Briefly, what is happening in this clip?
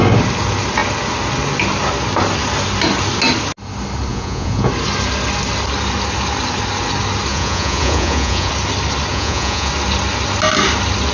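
Chicken and vegetables sizzling in a nonstick pot while being stirred with a wooden spatula, with scattered sharp knocks and scrapes of the spatula against the pan and clatters of a glass lid being lifted off.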